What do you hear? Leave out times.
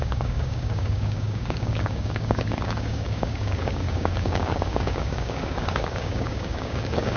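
Steady rain falling, with separate drops ticking irregularly throughout and a steady low rumble underneath.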